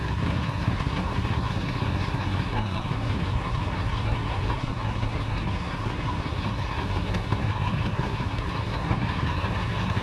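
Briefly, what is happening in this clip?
Lowered Chevrolet Silverado pickup's engine idling steadily, with the clattery, diesel-like sound the owner noticed but could not explain.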